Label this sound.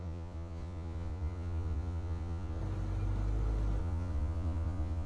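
jeep engine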